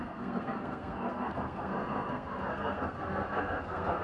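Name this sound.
model train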